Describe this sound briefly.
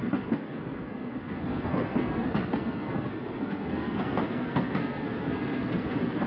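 Express passenger train running at speed, heard from inside a carriage: a steady rumble and rattle of the wheels on the track, with scattered sharp clicks.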